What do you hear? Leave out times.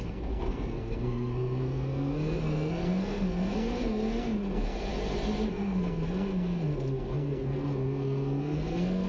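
Renault 5 GT Turbo race car's 1.4-litre turbocharged four-cylinder engine, tuned to about 300 hp, heard from inside the cockpit while being driven hard around a circuit. The engine pitch repeatedly rises and drops as it revs up and comes off the throttle.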